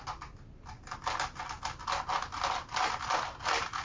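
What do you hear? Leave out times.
Plastic twisty-puzzle cube, a Grilles II, being turned by hand.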